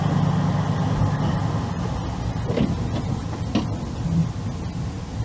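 A car's engine and road noise as it drives slowly, a steady low hum. Two short clicks come about a second apart near the middle.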